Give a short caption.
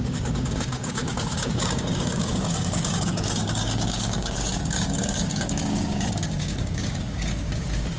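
Classic and custom hot rods driving slowly past one after another, their engines running at low speed.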